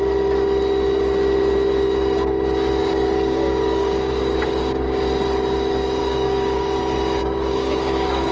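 Boat engine running steadily under way, a constant drone with a pulsing low rumble beneath it.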